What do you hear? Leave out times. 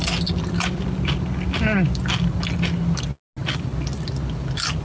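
Close-up chewing and crunching of tortilla chips, with many scattered crisp crunches.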